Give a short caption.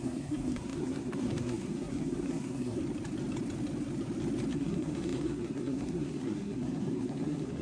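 Truck engine idling, driving a York AC compressor converted to pump air.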